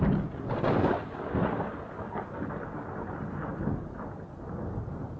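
Thunder rumbling over steady rain, the loudest peal about half a second in.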